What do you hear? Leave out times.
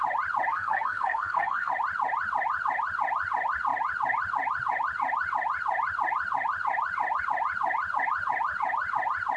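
Australian police car siren in yelp mode: a loud, continuous rapid up-and-down wail repeating at an even pace without a break.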